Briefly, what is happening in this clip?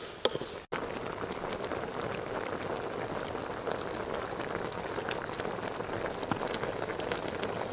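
Chicken feet in a chilli sauce bubbling and sizzling in an aluminium wok.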